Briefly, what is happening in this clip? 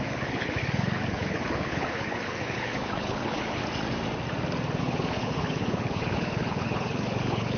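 Fast-flowing, silty river in flood rushing and churning through standing waves.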